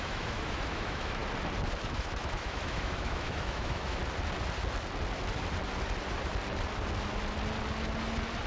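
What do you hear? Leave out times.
Lotus sports car at racing speed: a loud, even rush of wind and road noise covers most of the engine.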